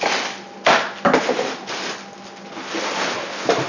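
A metal pellet tin being handled: crinkling wrapping and a few sharp knocks and clicks, with a small cluster of clicks near the end.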